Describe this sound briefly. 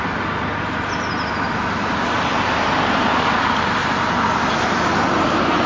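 Road traffic noise: a steady rush of passing vehicles that swells and fades several times.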